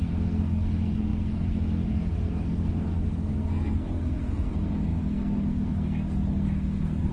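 Steady low drone of engine and tyre noise heard inside a car's cabin while driving along at an even speed.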